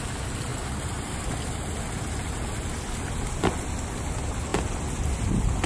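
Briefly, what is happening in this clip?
Sneakers landing on a stone-paved deck during repeated standing precision jumps: about six short, sharp landing slaps at uneven intervals, over a steady rushing background.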